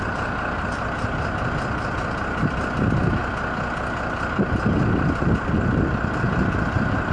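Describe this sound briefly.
Iveco Eurocargo 135E23 truck's diesel engine running steadily to power the hydraulics of its truck-mounted aerial work platform as the boom and basket move, with a steady high whine over the engine and a few brief low swells.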